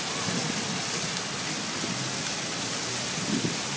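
Water jets of a large fountain splashing into its basin: a steady, even rushing hiss like rain, with some uneven low rumbling underneath.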